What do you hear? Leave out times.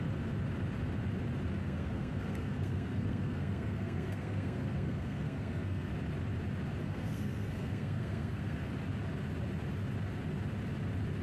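Steady low cabin rumble of a Boeing 787 Dreamliner's engines and airflow, heard inside the passenger cabin during the climb after takeoff.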